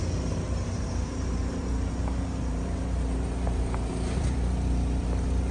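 An engine running steadily somewhere near, a low, even rumble with a steady hum.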